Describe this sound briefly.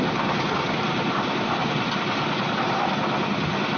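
Lift-type concrete mixer machine running steadily, a loud continuous engine-and-machinery noise that does not let up.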